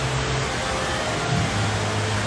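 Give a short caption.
Steady rush of running water at a koi pond.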